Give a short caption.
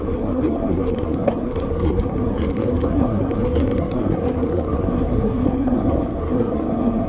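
Continuous wind and road rumble picked up by a handlebar-mounted action camera on a moving bicycle.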